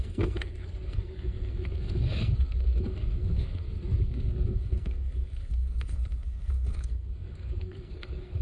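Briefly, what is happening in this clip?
Riding a bicycle: a steady low rumble of wind on the microphone and tyres on the path, with scattered small knocks and rattles.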